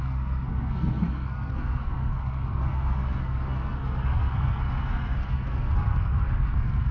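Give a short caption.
Wind buffeting the microphone outdoors.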